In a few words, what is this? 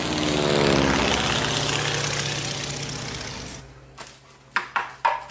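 passing engine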